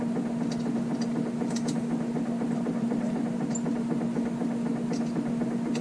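A steady low machine hum with one constant tone, with a few faint, sharp metallic clicks scattered through it as an Allen key and hands work the screws of an AR-15 handguard rail.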